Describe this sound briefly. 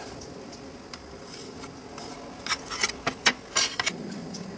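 Ceramic tiles clinking and knocking against one another and the wooden tabletop as they are handled and stacked, in scattered sharp taps with quiet stretches between.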